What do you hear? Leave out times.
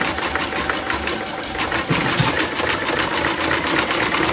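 Computerized sewing-and-embroidery combo machine stitching out an embroidery design: a fast, even run of needle strokes over a motor hum whose pitch shifts a couple of times.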